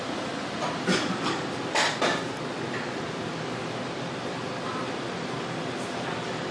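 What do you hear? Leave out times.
Steady hum of fans in a small treatment room.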